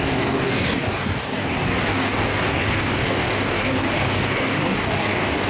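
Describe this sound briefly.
Steady ambient noise of a rail station walkway and concourse.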